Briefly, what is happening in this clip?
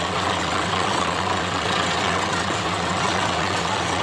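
Truck-mounted borewell drilling rig running while drilling: a steady low engine hum under a loud, even rushing noise.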